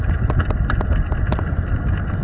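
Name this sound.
wind noise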